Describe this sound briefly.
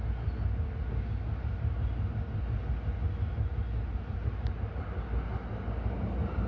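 Tokyo Metro 16000 series subway train running through a tunnel, heard from inside the front cab.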